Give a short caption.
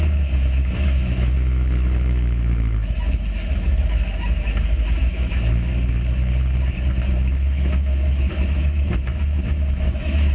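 Sand rail buggy engine running under way over a rough sand trail, its revs rising and falling. The chassis rattles and knocks over the bumps.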